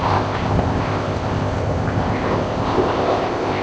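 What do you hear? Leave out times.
A boat's engine running with a low, steady hum under wind and water noise, heard from on board.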